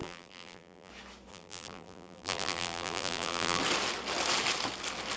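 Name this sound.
plastic bag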